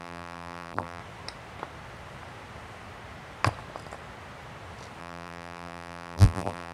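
Rocks knocking against rocks as stones are set in place on a fire pit ring: a few scattered sharp clacks, then the loudest, a quick run of three knocks about six seconds in.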